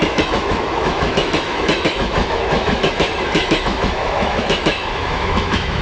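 Passenger coaches rolling past at speed, their wheels clicking over the rail joints in quick pairs over a steady rumble. The clicking thins out about four and a half seconds in as the last coach goes by.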